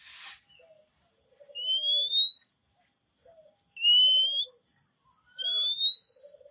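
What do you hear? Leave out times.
Male oriental magpie-robin (kacer) singing.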